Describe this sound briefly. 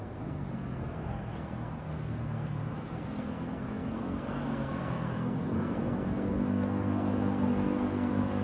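City road traffic.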